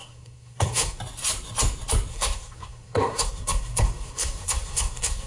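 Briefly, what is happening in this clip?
Large vintage Chinese cleaver chopping red onion on a wooden cutting board: quick runs of knocks as the blade goes through the onion onto the wood.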